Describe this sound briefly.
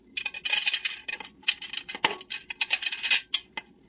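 Irregular small metal clicks and taps as screws and fittings are handled and turned into a pink metal mirror frame during assembly, with bursts of plastic parts-bag crinkling.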